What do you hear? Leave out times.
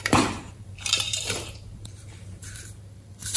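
Close-up handling of plastic packaging and small zippered vinyl pouches: zippers being pulled open, with tearing and rustling as contents are taken out and tipped into a glass tray.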